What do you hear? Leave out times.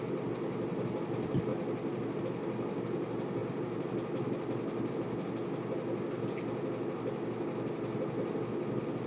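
Steady hum of a ventilation fan running.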